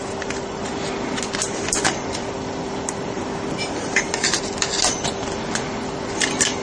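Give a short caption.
Graphics card's cooling fan being taken off: scattered clusters of small clicks and ticks from small screws and plastic and metal parts being handled. A faint steady hum runs underneath.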